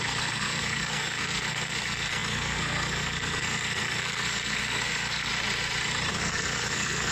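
Audi A4 B7 2.0 TDI four-cylinder diesel idling steadily, heard close to the alternator, with the scratchy rasp the mechanic traces to the alternator and takes for a failing alternator bearing.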